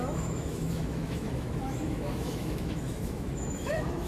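Steady low rumble of a busy airport baggage-claim hall, with people talking in the background.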